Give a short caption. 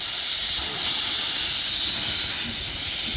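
Steam hissing from the narrow-gauge steam locomotive Dolbadarn, a Hunslet quarry tank engine, standing at the platform.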